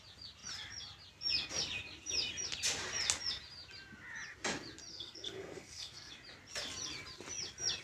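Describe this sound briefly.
Small birds chirping continuously.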